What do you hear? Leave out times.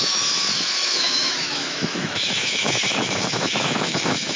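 Power tools working wood, with a steady motor whine, scraping and frequent clicks and knocks.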